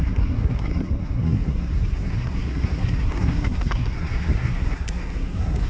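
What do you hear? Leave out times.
Wind buffeting the microphone of a helmet camera on a mountain bike riding downhill on a dirt trail. Under the rumble there is tyre noise and scattered clicks and rattles as the bike goes over rough ground.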